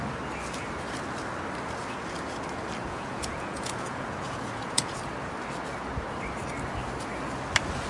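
Steel bonsai shears snipping wood at the chop scar on a young kukui trunk: a few sharp, short clicks, the clearest about four and a half seconds in and another near the end, over a steady outdoor background hiss.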